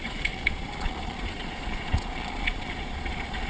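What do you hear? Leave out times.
Bicycle rolling along a gravel trail: a steady low rumble of the tyres on the crushed stone.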